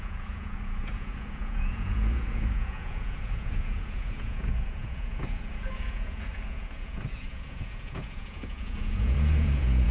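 Low engine and traffic rumble heard from inside a car waiting in a queue of trucks. The rumble swells louder near the end as the vehicles move off.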